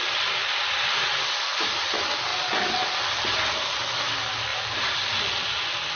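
Stir-fried vegetables and sauce sizzling steadily in a non-stick pan while a silicone spatula stirs them, with a few soft strokes of the spatula in the middle.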